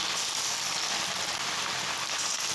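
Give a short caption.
Onion pakoras in gram-flour batter deep-frying in hot oil in an aluminium kadhai: a steady sizzle with many scattered crackles and pops.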